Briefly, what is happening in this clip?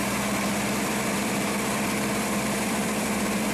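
Cessna 172RG's four-cylinder Lycoming O-360 engine and propeller droning steadily in flight, heard from inside the cabin with rushing wind noise.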